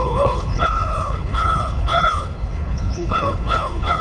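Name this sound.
crow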